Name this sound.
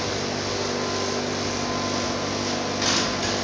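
spray gun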